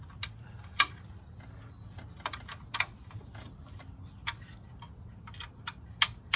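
Irregular small clicks and taps of hardware and wooden parts being worked into a teak chair frame by hand, with a sharper click about half a second in.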